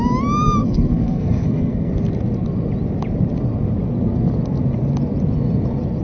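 A baby macaque gives one short rising squeal near the start. A steady high, thin whine runs under it, dropping out for about a second early on, over a constant outdoor background hiss.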